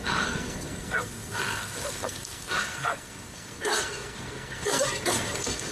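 A person breathing hard, gasping and panting with short strained vocal noises. The sharpest, loudest gasps come about three and a half seconds in and twice more about a second later.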